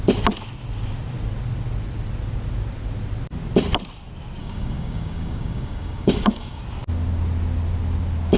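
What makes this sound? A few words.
crossbow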